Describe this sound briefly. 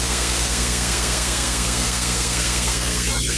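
Steady hiss with a low electrical hum, the recording's own noise floor; no kitchen sound stands out above it.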